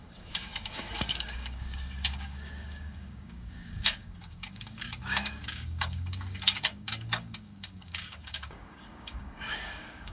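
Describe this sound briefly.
Sharp metallic clicks and clinks of a drum brake shoe's hold-down pin and spring being worked into place by hand on the backing plate, at irregular moments.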